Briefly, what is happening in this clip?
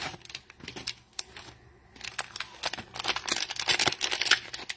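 Cello-wrapped Mosaic football card packs being handled and torn open, the plastic wrappers crinkling in bursts with a few short pauses between.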